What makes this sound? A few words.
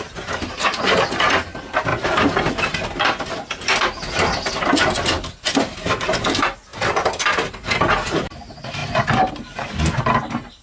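wood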